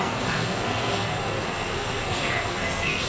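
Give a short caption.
Taipei Metro C371 train running through a tunnel, heard from inside the car: a steady rumble of wheels and running gear.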